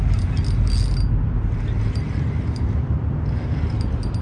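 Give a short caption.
Steady low hum of the bass boat's motor.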